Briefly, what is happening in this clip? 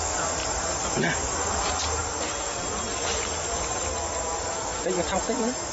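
Steady drone of insects with a thin high whine, faint and unbroken.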